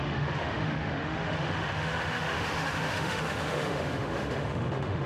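Jet engine of a jet-powered school bus dragster running at full thrust as it accelerates down the drag strip: a loud, steady blast with no let-up.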